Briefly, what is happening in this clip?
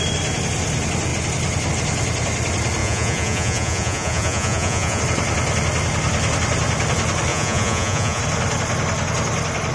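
Hindustan grain threshing machine running steadily while straw is fed into it, giving an even, low mechanical drone.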